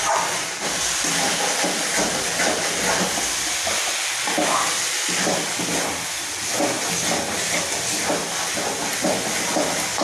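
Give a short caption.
Metal spatula scraping and stirring cabbage and potatoes around a metal kadai while the food sizzles in the oil.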